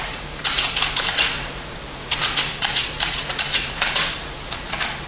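Computer keyboard typing: faint, scattered key clicks in short runs, over a low steady hum.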